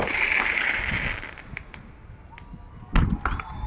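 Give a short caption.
Fireworks going off in a fast barrage of bangs over a steady crackling hiss.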